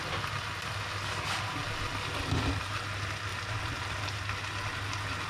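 Rabbit roast in its pan, just deglazed with white wine, sizzling steadily, with a single knock about two and a half seconds in.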